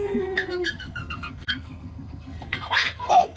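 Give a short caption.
A baby laughing.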